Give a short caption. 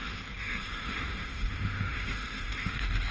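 Wind rushing over the camera microphone under an open parachute canopy.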